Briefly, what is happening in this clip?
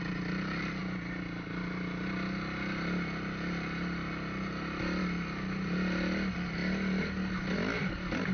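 Honda CRF250R dirt bike's four-stroke single-cylinder engine running while being ridden, the pitch rising and falling with the throttle.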